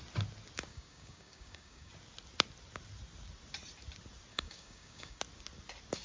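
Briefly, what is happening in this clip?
Wood campfire crackling.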